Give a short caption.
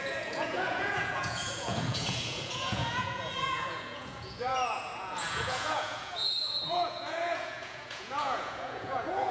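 Basketball game in a large gym: a ball being dribbled on the hardwood court and players' voices echoing in the hall.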